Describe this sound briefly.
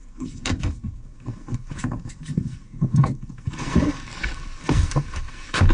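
Sheet-metal furnace access door being handled and fitted back onto the cabinet, which closes the door safety switch: a series of knocks and clanks, growing louder.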